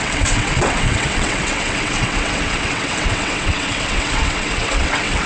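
A person chewing food close to the microphone, heard as irregular low thuds over a steady background hum. A couple of sharp clicks fall about half a second in and near the end.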